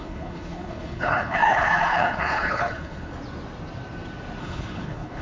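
A rooster crowing once, a single call of under two seconds about a second in.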